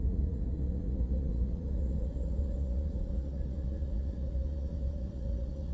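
Steady low rumbling drone with a faint held tone above it, which shifts slightly about one and a half seconds in.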